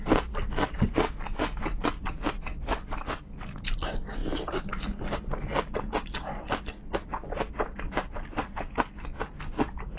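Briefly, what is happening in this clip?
Close-miked wet chewing, lip-smacking and slurping of soft braised pork.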